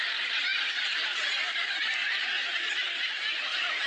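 Studio audience laughing, a big laugh that peaks at the start and slowly tapers off.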